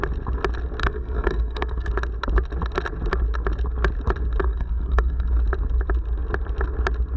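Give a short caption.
Mountain bike ridden fast over a rough dirt trail, picked up by a handlebar-mounted action camera: a heavy, steady rumble of wind and vibration on the microphone, with many sharp rattles and knocks from the bike over the bumps.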